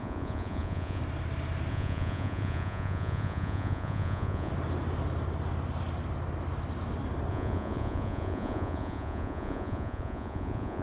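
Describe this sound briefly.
Jet airliner engines during landings.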